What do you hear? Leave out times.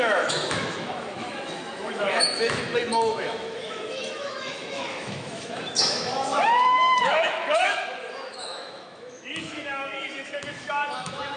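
Basketball being dribbled on a gym floor during a game, amid echoing voices of players and spectators.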